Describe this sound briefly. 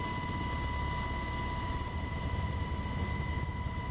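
Helicopter cabin noise in flight: a loud, steady rumble with high, steady whines on top.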